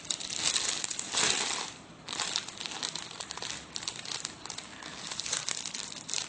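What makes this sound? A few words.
plastic bag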